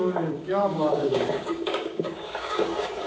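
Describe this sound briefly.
Hands spreading and turning chopped raw mutton on a large metal tray: scattered clicks and clatters of meat and fingers against the metal.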